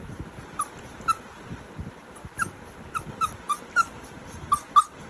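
Labrador puppy whining in short, high-pitched squeaks, about a dozen of them, the loudest near the end.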